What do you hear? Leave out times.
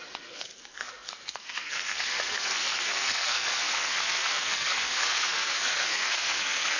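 Studio audience applauding.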